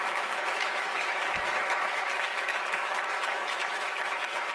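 Audience applauding, a steady clatter of many hands clapping that eases off slightly near the end.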